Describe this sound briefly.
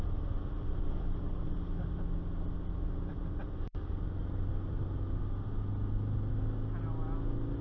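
Ford Festiva's stock 63 hp four-cylinder engine, heard from inside the car, pulling hard under load with a steady drone while towing a trailer up a steep grade.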